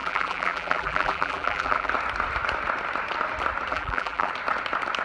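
Audience applauding: many people clapping at once, loud and steady.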